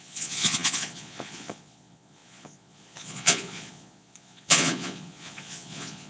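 Rustling and knocks from hands working at the open firebox of a small steel G-stove, getting it ready to light. There is a sharp knock about three seconds in, and a louder clatter a second later.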